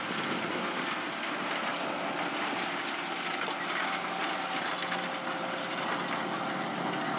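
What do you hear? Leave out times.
Fendt 720 tractor's diesel engine running steadily under load, pulling a Kverneland five-furrow reversible plough through the soil, with scattered knocks throughout.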